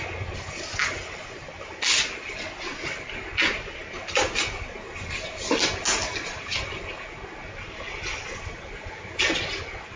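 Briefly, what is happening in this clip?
Small scissors snipping slits into a folded paper strip: a string of faint, sharp snips at irregular intervals, with pauses between bursts.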